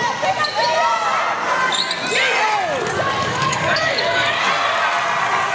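Basketball game on a hardwood court: a ball bouncing, with many short, rising and falling sneaker squeaks from players running.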